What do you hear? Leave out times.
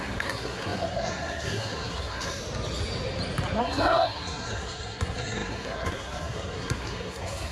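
Basketball bounced on a hardwood gym floor.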